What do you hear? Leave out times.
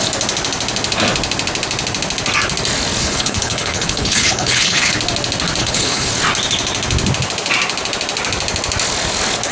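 Impact lawn sprinkler clicking rapidly and steadily as it turns, with the hiss of its water spray.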